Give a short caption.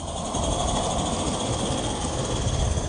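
Accucraft L&B Baldwin 2-4-2 live-steam tank locomotive running past with its snow-plough wagon.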